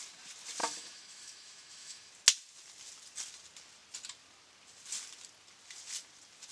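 Small campfire of bamboo and twigs being tended: dry sticks and leaf litter rustling and crackling in short bursts, with one sharp crack about two seconds in.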